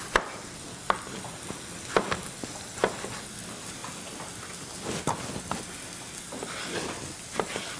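Chopped onion and garlic sizzling steadily in oil in a cast iron skillet on high heat, with a chef's knife knocking sharply on a cutting board every second or so, unevenly, as tomatoes are sliced.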